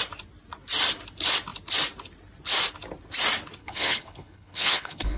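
Cockatiel preening and ruffling its feathers on its perch: about nine short, dry rustling crunches, about half a second apart. Near the end a kitchen tap starts running steadily into a sink.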